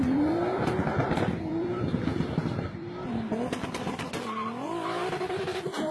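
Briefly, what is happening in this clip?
Sports car engine captioned as a Toyota Supra, revving up through the gears, its pitch climbing and dropping sharply at each shift.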